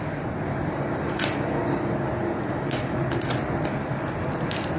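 A handful of small, sharp plastic clicks and taps at irregular intervals, from fingers working an opened power bank's casing and circuit board, over a steady low room hum.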